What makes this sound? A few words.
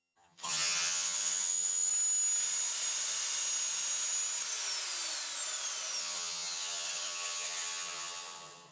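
mitre saw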